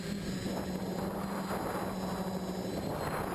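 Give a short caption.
FPV quadcopter's electric motors and propellers running with a steady buzzing hum, heard from the camera on board the quad. Several louder rushes of noise come and go, wind gusts buffeting the microphone.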